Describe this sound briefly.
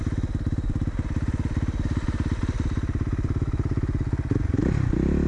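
2019 Honda CRF450R's single-cylinder four-stroke engine running while the dirt bike climbs through snow.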